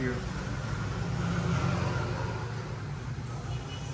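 Road traffic passing on the street: the low engine rumble of a motor vehicle swells about midway, then eases.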